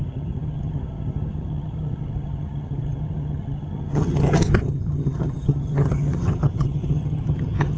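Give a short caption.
Wind rumbling on the microphone, steady and low.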